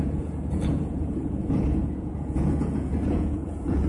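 Inside a moving car: the steady low rumble of engine and tyre noise while driving along a road.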